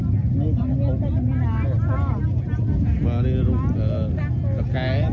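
People talking in Khmer at close range, over a steady low rumble.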